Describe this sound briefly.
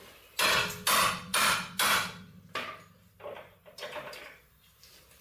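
Hammer blows on metal at a truck's front suspension while a sway bar link is being knocked loose: a few scattered clanks.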